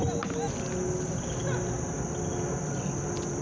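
Steady high-pitched insect chorus, with a splash just after the start as a hooked bass thrashes at the surface beside the kayak.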